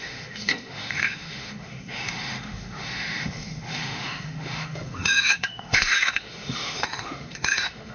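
Mouth sounds of eating rice noodles, slurping and chewing, with a spoon and fork clinking on a plate; the clinks come in a cluster in the second half.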